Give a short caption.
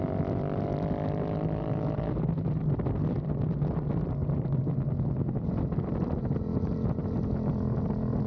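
Yamaha R7's parallel-twin engine running under way on the road, with wind rushing over the microphone.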